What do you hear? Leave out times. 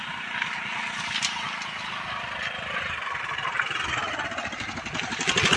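An engine running.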